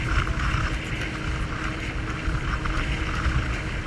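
Jet ski engine running steadily under way, with the rush of wind on the microphone.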